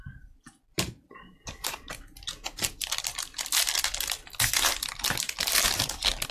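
Foil trading-card pack wrapper being torn open and crinkled by hand. A few separate sharp crackles at first, then a dense run of crackling from about three seconds in that stops near the end.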